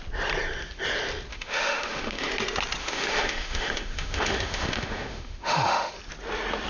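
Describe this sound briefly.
A mountain biker breathing hard, in repeated short puffs.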